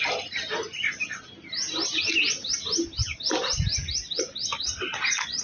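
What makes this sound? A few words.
bird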